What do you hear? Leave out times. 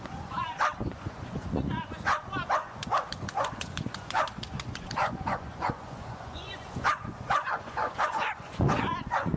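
A dog barking over and over, in quick runs of short, sharp barks with brief gaps between them.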